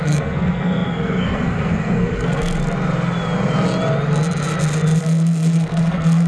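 Car engine running hard at high revs through a drift, its note fairly steady and strongest in the last couple of seconds.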